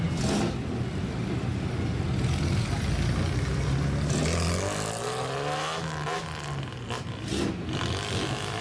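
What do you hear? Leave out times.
Straight-piped exhausts of old lowered Japanese cars revving hard as they pull away at low speed, the engine note climbing and dropping again and again as one car after another blips its throttle.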